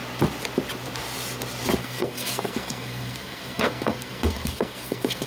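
A book being pulled out from a packed wooden bookshelf: irregular knocks and scrapes of books rubbing against each other and the shelf.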